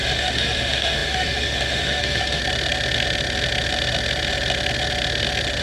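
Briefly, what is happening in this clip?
NEC D3724 426 MB single-platter hard drive seeking rapidly and continuously under the hdmotion test. The head actuator gives a dense, even chatter over the steady tones of the spinning platter.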